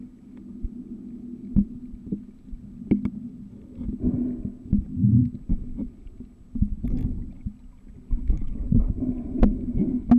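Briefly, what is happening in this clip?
Underwater sound picked up by a snorkeler's camera below the surface: muffled moving water over a steady low hum, broken by irregular sharp clicks and knocks.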